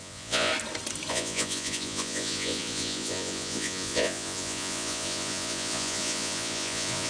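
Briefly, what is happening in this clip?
Chopped onion frying quietly in oil in a pot.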